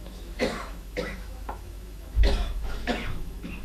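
A person coughing several times in short, noisy bursts, the loudest about two and a half seconds in.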